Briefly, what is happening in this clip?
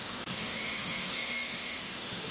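Electromagnetic nut roaster running with its stainless-steel drum turning: a steady mechanical noise whose character shifts abruptly several times.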